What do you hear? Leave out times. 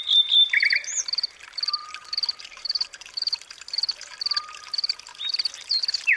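A chorus of night creatures.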